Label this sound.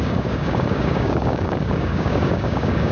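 wind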